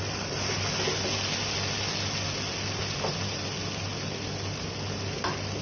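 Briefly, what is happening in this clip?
Silicone spatula pressing and scraping a thick date-barfi mixture in a non-stick pan, over a faint steady hiss of the pan, with a few soft clicks of the spatula against the pan.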